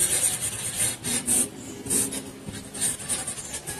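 Blue felt-tip marker scribbling on paper in quick, irregular strokes as it colours in a circle; faint.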